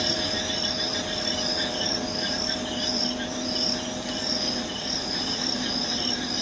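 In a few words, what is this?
cricket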